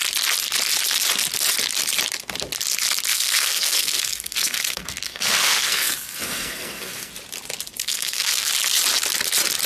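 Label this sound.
foil wrapper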